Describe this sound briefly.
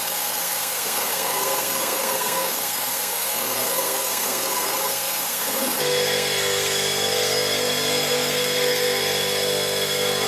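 Belt grinder running steadily, with a metal knife-handle fitting being ground on its belt.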